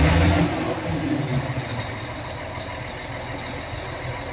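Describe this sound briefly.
Caterpillar 966H wheel loader's C11 diesel engine running just after start-up on a swapped-in ECM, settling at idle.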